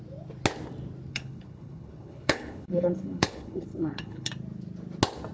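Hammer striking a handled punch to drive holes through a steel cleaver blade made from leaf spring: four sharp metallic strikes a second or two apart, each ringing briefly, with a few lighter taps between.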